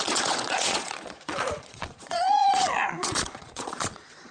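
Toy packaging being handled and opened: plastic and cardboard crackling, with several sharp clicks and knocks. About halfway through comes a short pitched sound that rises and falls.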